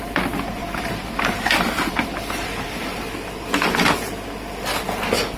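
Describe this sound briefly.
Brown paper bag rustling and scraping in short spells as a cat climbs with the bag's handle caught around its neck.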